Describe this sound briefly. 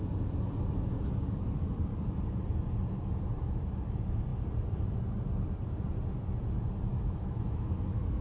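Steady road rumble of a car driving at speed, heard from inside the car, with a deep low rumble.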